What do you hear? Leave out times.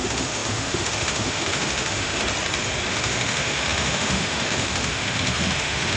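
Kato N-gauge model of a 683 series 4000 sub-series train running on the layout track.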